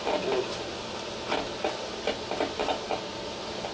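A string of irregular clicks and crackles from a loudspeaker whose broken pigtail lead is being flexed with ohmmeter probes on its terminals. The break makes and loses contact, a sign of a snapped tinsel lead that causes intermittent cut-outs in the speaker's sound.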